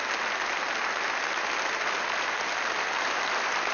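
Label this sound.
applause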